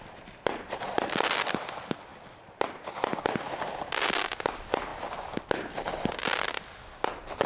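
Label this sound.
firework cake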